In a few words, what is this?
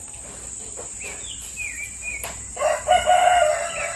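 rooster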